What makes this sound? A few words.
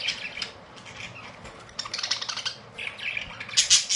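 budgie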